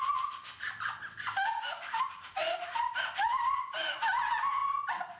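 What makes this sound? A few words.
girl's voice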